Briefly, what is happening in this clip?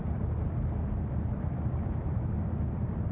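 A steady low engine drone with a constant rumble, unchanging throughout.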